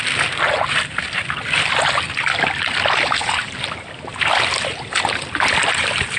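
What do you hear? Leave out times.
Wading through the shallow water of a flooded rice paddy: irregular sloshing and splashing around the legs.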